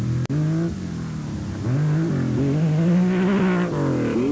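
Porsche 911 rally car engine at full throttle, its note climbing through the revs and dropping back at gear changes. The sound cuts out briefly about half a second in.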